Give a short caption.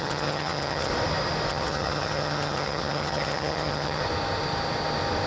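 The motor of a scratch-built foam RC Vulcan model whining in flight, heard through a keychain camera taped to its nose, over a steady rush of wind.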